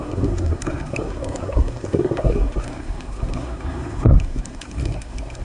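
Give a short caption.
Underwater sound picked up through a camera's waterproof housing during a spearfishing dive.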